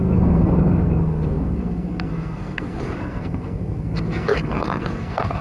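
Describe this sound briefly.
Engine of an aerial work platform running steadily with a low hum while the bucket is moved.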